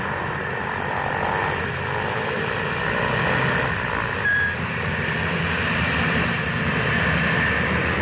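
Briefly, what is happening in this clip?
Radial piston engines of Boeing B-17 Flying Fortress bombers running at high power in a steady, loud drone. It swells gradually.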